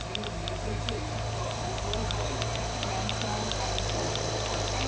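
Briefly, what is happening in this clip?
Cincinnati No. 2 tool and cutter grinder spindle running on freshly fitted Nachi 7305 angular-contact and SKF 6305 bearings. It gives a steady motor hum with a high, even whine.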